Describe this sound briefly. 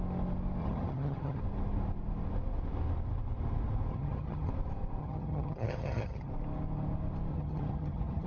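Subaru Impreza WRX STI's built, turbocharged EJ flat-four engine heard from inside the cabin, running hard around the track.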